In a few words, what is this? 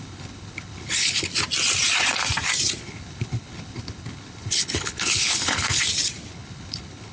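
paper booklet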